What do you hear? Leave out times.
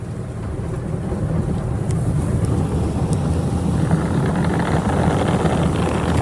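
Autec Evolution automatic car wash heard from inside the car: high-pressure water jets spraying and drumming on the body and windshield over a steady low hum from the wash machinery.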